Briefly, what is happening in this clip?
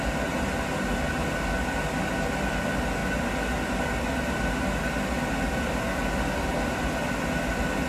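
Riello 40 power gas burner running on a steam boiler.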